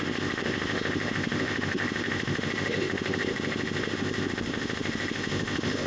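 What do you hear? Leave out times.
Steady drone of an engine running at an even idle, with a few sharp cracks standing out above it.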